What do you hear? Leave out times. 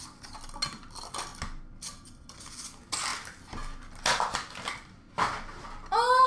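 Hands unwrapping and unpacking a sealed box of hockey cards: wrapping crinkling and tearing, and cardboard card boxes and packaging handled and set down with irregular clicks and knocks.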